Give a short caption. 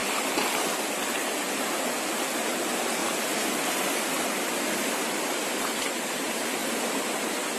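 Steady rushing of a fast, flooded river, its muddy water churning over rapids and rocks.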